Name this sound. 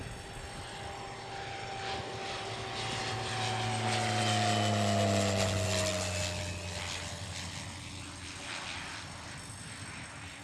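propeller aircraft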